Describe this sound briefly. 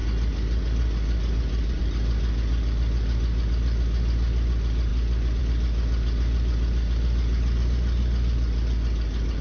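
GMC motorhome's V8 engine idling steadily.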